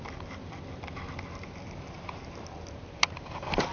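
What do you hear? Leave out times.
Baitcasting reel worked during a cast: faint handling clicks, a sharp click, a brief whir of the spool paying out line whose pitch falls as it slows.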